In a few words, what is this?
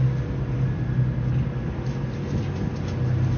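boat engine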